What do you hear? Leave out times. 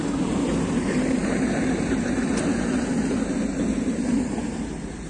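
Diesel engines of Komatsu PC200 long-arm excavators running steadily with a low engine hum.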